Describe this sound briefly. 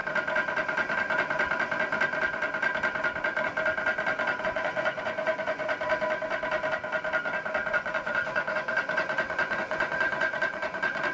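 Forge running with a steady rushing drone and a constant whine, unchanging throughout.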